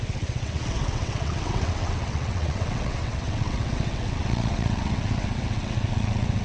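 Motorcycle engine running steadily while the bike is ridden, with an even rushing hiss over it.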